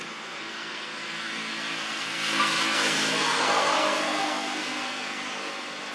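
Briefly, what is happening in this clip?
A motor vehicle's engine passing by.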